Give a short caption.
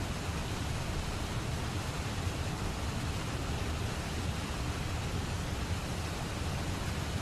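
Steady, even rushing noise spread across all pitches.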